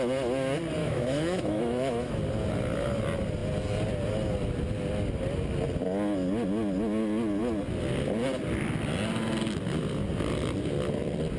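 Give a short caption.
A 250-class motocross dirt bike engine revving hard, heard close up from on board, its pitch climbing and dropping again and again as the throttle is worked through the jumps and gears, over a constant rushing noise.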